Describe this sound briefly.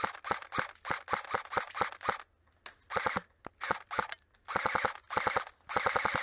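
Airsoft rifle firing, first in quick single shots and short strings.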